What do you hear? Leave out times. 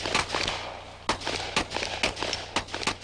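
Competition handgun shots.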